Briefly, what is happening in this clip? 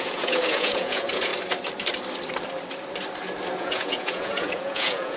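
Shallow water splashing and pattering in irregular short bursts as catfish flap in the drained cement tank and a hand net and wire basket are worked through the water. A faint wavering tone runs underneath.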